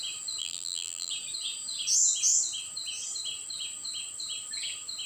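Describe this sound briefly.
Wild birds calling over a steady insect drone: a continuous high-pitched buzz.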